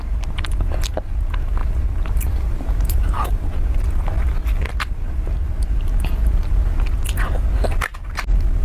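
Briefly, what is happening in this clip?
Close-miked eating of soft cream cake: wet chewing and mouth clicks, with a spoon scraping and tapping in a small cake cup.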